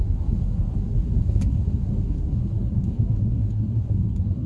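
Steady low road and engine rumble inside a Volvo's cabin while driving on a wet highway. Scattered light ticks of raindrops hit the windshield, one louder about one and a half seconds in.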